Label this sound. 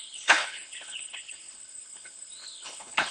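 knocking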